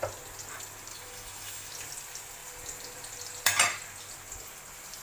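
Sliced onion and garlic frying in oil in a wok, a light steady sizzle with crackles. A metal spatula knocks against the wok, once lightly at the start and once loudly about three and a half seconds in.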